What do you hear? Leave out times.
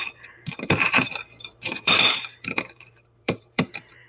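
A knife chopping Oreo cookies on a ceramic plate: irregular knocks and scrapes of the blade against the plate, with short clinks.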